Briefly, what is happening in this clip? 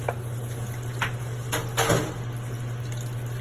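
Drained elbow macaroni tipped from a mesh strainer into a stainless steel pot of simmering broth.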